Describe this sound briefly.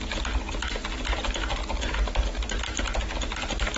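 Continuous typing on a Glorious GMMK Pro mechanical keyboard, built with lubed Silent Alpaca silent linear switches, GMK Cafe ABS keycaps, a polycarbonate plate and gasket mount.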